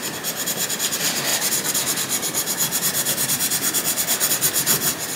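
Castle Arts Gold coloured pencil scribbling back and forth on the paper of a colouring book: a faint, scratchy rubbing in quick even strokes, about six a second.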